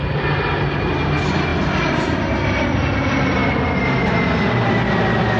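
A Lockheed C-5M Super Galaxy's four turbofan engines in a low flyover. A broad, steady engine noise grows slightly louder, and a high whine slides slowly down in pitch as the jet passes.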